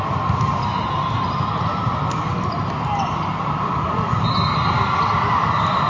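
Indoor volleyball play in a large, echoing hall full of courts: sharp ball strikes and thumps and a few short sneaker squeaks over a steady din of many players and spectators.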